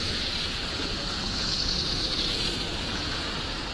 Sound effects > Vehicles
tampere bus5
bus passing by near Tampere city center
bus, transportation, vehicle